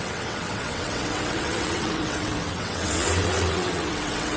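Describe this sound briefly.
Mitsubishi Canter truck diesel engine running and revved up and back down in several short blips. Its freshly fitted injection pump has not yet been re-set, and the engine still runs unevenly.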